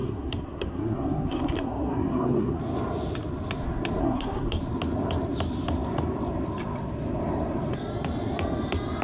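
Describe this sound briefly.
The back of a cleaver knocking thin bamboo stakes into sandy soil: a run of sharp taps.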